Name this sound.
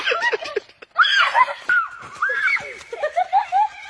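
laughter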